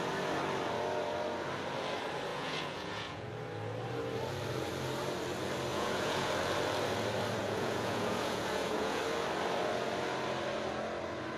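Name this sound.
race car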